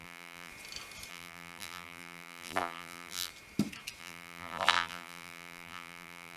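Small hand tools clinking and being set down on a workbench: several short clicks and knocks in the middle, the loudest at about four and a half seconds in.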